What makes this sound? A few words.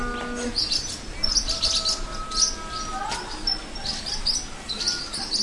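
birds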